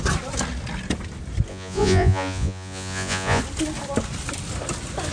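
Footsteps climbing down a rocky gully: irregular clicks, knocks and scrapes of shoes on loose stones and rock, with faint voices in the background.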